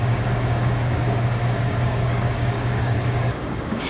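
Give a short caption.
Steady low hum of a kitchen fan with an even hiss while a pot of dumplings boils on the stove.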